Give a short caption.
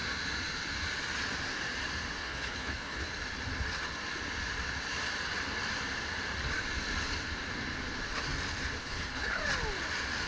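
Muddy river whitewater rushing steadily past an inflatable raft in the rapids, with wind buffeting the microphone.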